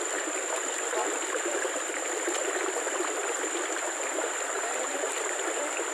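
Shallow, rocky river water running and gurgling steadily, with a thin, steady high-pitched whine above it.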